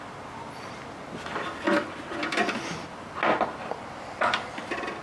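Small hammer lightly tapping nails through a sheet-metal roof into a wooden birdhouse: about four short, separate taps a second or so apart.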